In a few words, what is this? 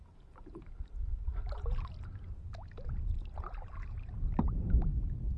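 kayak paddle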